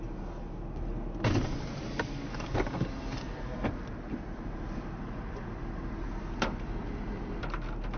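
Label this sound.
rain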